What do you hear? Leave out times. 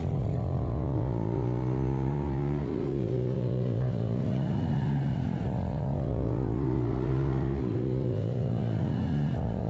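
MRF 120 pit bike's small single-cylinder engine revving up and down lap after lap.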